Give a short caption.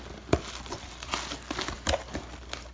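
A cardboard shipping box wrapped in plastic being torn and pulled open by hand: continuous crinkling and rustling of plastic and cardboard, with several sharp cracks as the wrapping and tape give way.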